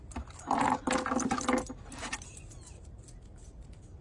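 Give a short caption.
Small metal pieces jingling and rattling.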